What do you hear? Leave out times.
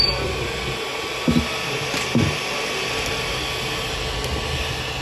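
Creality Ender 3 3D printer's fans running with a steady whir and faint hum.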